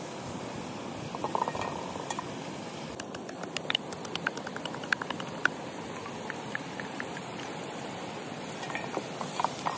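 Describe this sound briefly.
Chopped onion, tomato and green chillies sizzling in an aluminium pot over a wood fire. A metal knife, and later a wooden spoon, scrapes and clinks against the pot in short bursts of stirring. A small stream runs steadily underneath.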